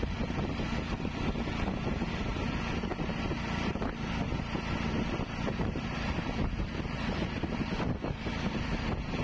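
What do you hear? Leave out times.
Auto-rickshaw engine running steadily under way, heard from inside its open-sided cabin, with wind buffeting the microphone.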